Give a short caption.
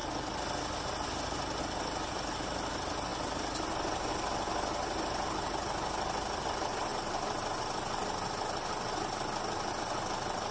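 2005 Jeep Liberty CRD's 2.8-litre VM Motori four-cylinder turbodiesel starting from cold after sitting unused for six years.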